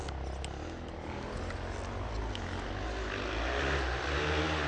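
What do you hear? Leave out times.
Dirt bike engine running under way.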